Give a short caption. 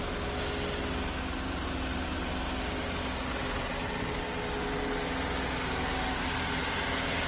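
Bobcat S185 skid steer's diesel engine running steadily.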